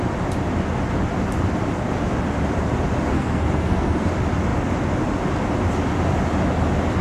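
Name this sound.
background noise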